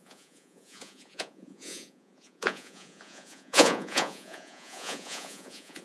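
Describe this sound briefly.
Lecture-room noise while a class writes: scattered knocks, clicks and rustles.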